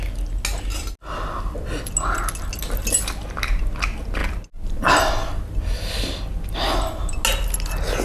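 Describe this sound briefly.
Close-up eating sounds: a man chewing and smacking on rawas fish masala and rice, with wet squelches of fingers mixing rice and gravy on a steel plate. A few sharp clicks stand out.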